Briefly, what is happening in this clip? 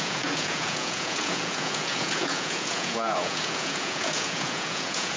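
Heavy thunderstorm rain pouring steadily, with hailstones striking the ground and hard surfaces as frequent sharp clicks and knocks over the hiss of the downpour.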